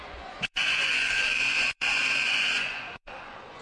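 Basketball arena horn sounding one steady blast of about two seconds, starting under a second in, over the gym's crowd noise. The audio cuts out briefly several times, once in the middle of the blast.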